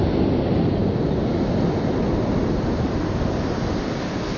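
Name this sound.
ocean waves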